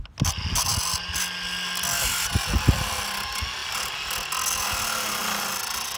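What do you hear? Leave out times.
Angle grinder with a cut-off wheel grinding off metal screws that stick out of a reused wooden board.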